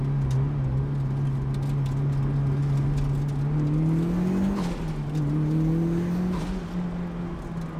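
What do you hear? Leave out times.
Turbocharged four-cylinder engine of a 2004 Mazdaspeed Miata heard from inside the cabin.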